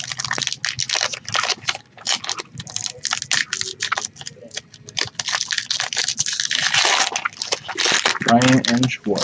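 Foil wrapper of a baseball card pack being torn open by hand: a run of crinkles, crackles and rustles, with a longer tear about six and a half seconds in.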